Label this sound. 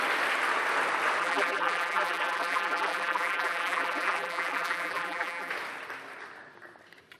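audience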